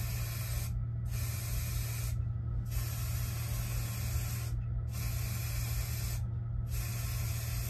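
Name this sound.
spray can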